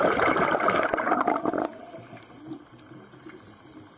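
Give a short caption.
Scuba regulator exhaust bubbles heard underwater.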